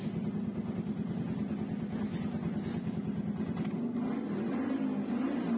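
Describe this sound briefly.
Yamaha R15's single-cylinder engine idling through an aftermarket SC Project exhaust, a loud, steady exhaust note in an enclosed parking area.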